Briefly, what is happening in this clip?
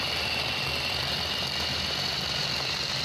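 Small electric DC motor with a fan propeller running, turning toy wheels through a homemade universal-joint drive shaft.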